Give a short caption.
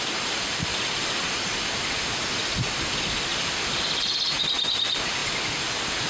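Outdoor ambience: a steady rushing background noise.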